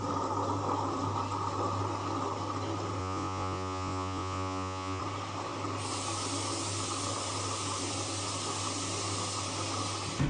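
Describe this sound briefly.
Front-loading washing machine taking in water.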